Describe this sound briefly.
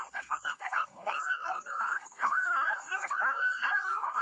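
A team of sled dogs in harness barking and yelping all together, many voices overlapping in a steady din of short high calls. It is the eager racket a sled team makes when it is halted and wants to run.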